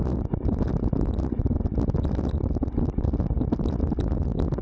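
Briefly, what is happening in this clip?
Mountain bike ridden along a rough cross-country trail: steady wind rumble on the microphone with frequent small knocks and rattles.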